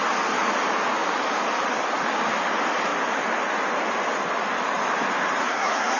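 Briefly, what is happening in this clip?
Steady wash of multi-lane highway traffic, mostly tyre noise from cars and vans passing in both directions, with no single vehicle standing out.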